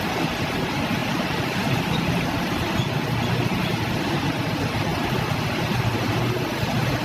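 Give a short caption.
Traffic of motorbikes, cars and trucks driving through floodwater in heavy rain. Engines run over a steady wash of rain and splashing water.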